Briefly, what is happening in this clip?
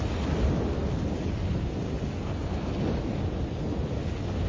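Wind rushing over the microphone during a fast downhill run on a groomed ski slope, mixed with the steady hiss of edges sliding over packed snow.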